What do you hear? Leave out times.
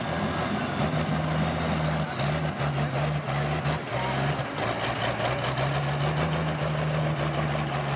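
Valmet tractor's diesel engine running hard under pulling load, blowing black smoke.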